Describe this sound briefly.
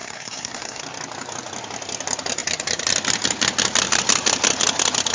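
Drag-race Fox-body Ford Mustang's engine running at a loud, choppy idle with a rapid pulsing beat.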